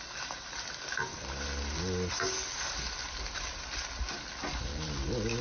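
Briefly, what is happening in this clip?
Fried rice with pork tocino sizzling in a frying pan as it is stirred, a steady hiss with now and then a sharp clink of the spatula against the pan.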